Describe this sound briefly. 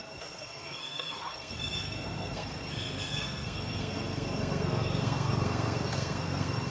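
Forest ambience.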